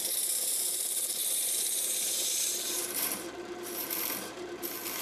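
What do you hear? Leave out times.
Half-inch bench chisel, used as a scraper, cutting a spinning blank of dry spalted maple on a Craftex wood lathe.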